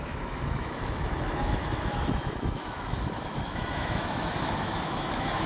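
Engines of fire trucks and other emergency vehicles running as they drive past, a steady vehicle noise.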